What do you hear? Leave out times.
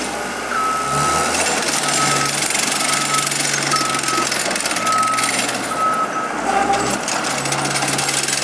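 Cat 287B compact track loader's diesel engine running as the machine drives back and forth, with its backup alarm beeping in three stretches while it reverses. Between the stretches of beeping a loud hiss from the machine dominates.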